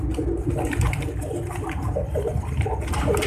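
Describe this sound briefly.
Domestic pigeons cooing faintly, with a low background hum.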